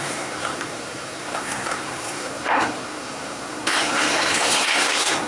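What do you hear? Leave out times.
Small kitchen handling sounds: a metal spoon scraping and tapping as choux paste is spread in a parchment-lined cake pan.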